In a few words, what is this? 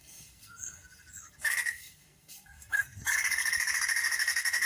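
laughingthrush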